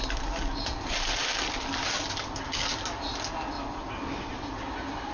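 Trading cards being handled on a table: faint rustling and a few light taps in the first three seconds, then near silence.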